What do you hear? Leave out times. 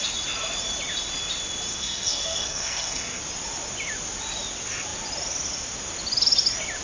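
Outdoor evening ambience.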